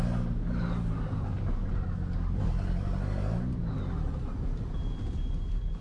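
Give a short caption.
Toyota Starlet EP82's converted 4E-FTE turbocharged 1.3-litre four-cylinder engine running as the car is driven, its pitch rising and falling with speed changes.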